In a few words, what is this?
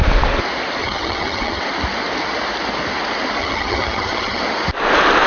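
river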